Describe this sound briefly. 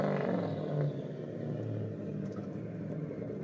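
Turbocharged Hemi V8 in a Ford F100 pickup revving hard off-road, its pitch rising and falling repeatedly as the truck pushes through deep mud.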